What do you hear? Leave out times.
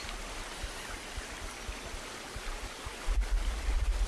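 Outdoor ambience picked up by a body-worn camera.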